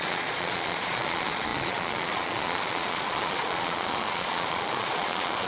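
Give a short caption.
Heavy rain falling steadily: a loud, constant, even hiss with no breaks.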